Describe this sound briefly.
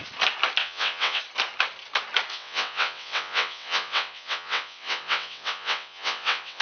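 Dobby powerloom running and weaving.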